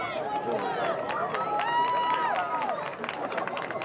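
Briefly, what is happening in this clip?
Grandstand crowd cheering and shouting runners on during a sprint relay race, many voices yelling at once.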